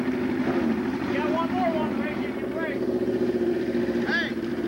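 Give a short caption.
A car engine running steadily at idle, an even low hum that does not rise or fall. A few short shouted voices come through over it.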